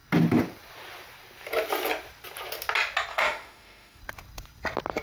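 Scattered light clicks and knocks of scale RC helicopter body parts being handled and fitted: one near the start, a few around the middle and a quick run of small clicks near the end.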